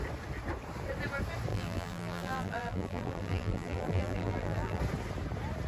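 A small open tour boat under way: a steady low rumble of wind buffeting the microphone over the boat's motor, louder for the first half-second and then even. Brief snatches of voices come through about one and a half and two and a half seconds in.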